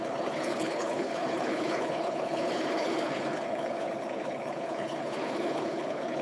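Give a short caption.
A steady, even machine-like hum, such as a fan or air conditioner running in the room, with faint soft clicks and chewing from someone eating.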